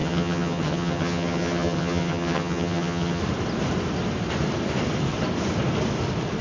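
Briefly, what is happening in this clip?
Container wagons of a freight train rolling past, the wheels running over the rails. The noise holds steady.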